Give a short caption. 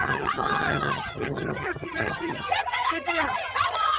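Several girls' voices shouting encouragement over one another, loud and overlapping.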